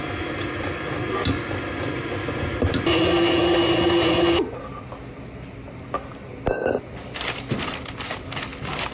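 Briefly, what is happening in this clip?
KitchenAid stand mixer running with its wire whisk through pumpkin cookie batter, with a few sharp clicks.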